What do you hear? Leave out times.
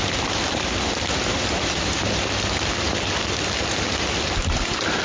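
Light rain pattering in wet woods.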